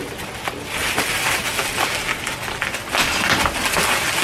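Plastic bubble wrap rustling and crinkling as it is handled, with a few sharper crackles a little past the middle.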